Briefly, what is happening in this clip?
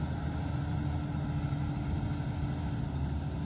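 Komatsu D85 crawler bulldozer's diesel engine running steadily under load as the dozer pushes soil with its blade, growing gradually fainter as the machine moves off.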